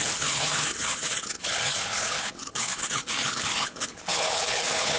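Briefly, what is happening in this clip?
Long-reach pole hedge trimmer running in repeated bursts.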